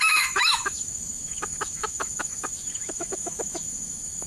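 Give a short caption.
Red junglefowl roosters.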